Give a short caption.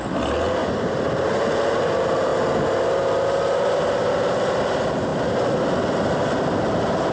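Diesel engine of a six-wheel-drive trial buggy running hard under load as it climbs a steep dirt slope.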